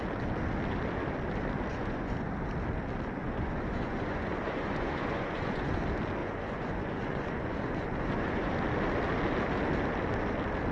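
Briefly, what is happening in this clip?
Airflow rushing over the onboard camera microphone of an RC Easy Glider in flight.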